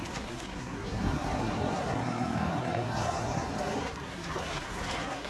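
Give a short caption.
Water lapping and splashing against breakwater rocks, with wind noise.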